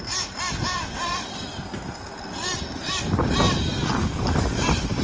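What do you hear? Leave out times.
Kyosho Inferno NEO ST 3.0 nitro RC car's small glow engine revving in quick rises and falls as the throttle is worked.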